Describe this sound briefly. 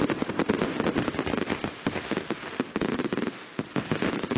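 Aerial firework display: a dense, rapid crackle of many small bangs and pops.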